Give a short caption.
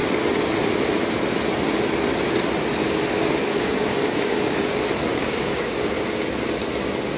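Heavy downpour.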